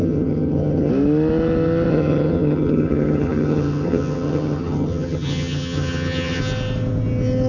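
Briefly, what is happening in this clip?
Arctic Cat Alpha One snowmobile's two-stroke engine running at high revs under load in deep snow. Its pitch holds steady for long stretches and wavers and dips several times as the throttle is worked.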